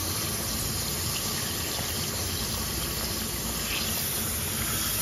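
Garden hose with a spray nozzle running water into containers of sprouting seeds, a steady even rush of water as they fill.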